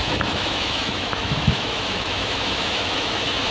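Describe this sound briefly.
Three RGS Angry Volcano fountain fireworks burning together: a steady hissing rush of sparks, with a few faint pops.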